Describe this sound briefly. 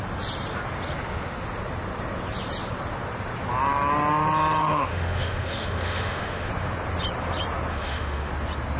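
A steady low rumble with scattered short, high chirps.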